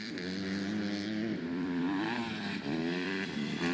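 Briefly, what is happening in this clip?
Motocross bikes racing, their engines revving up and down through the gears, with several engines overlapping at different pitches.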